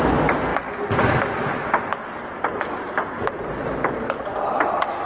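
Basketballs bouncing on a gym floor: sharp, irregular bangs a few times a second over a steady background din.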